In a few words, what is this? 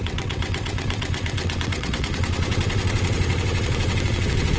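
boat engine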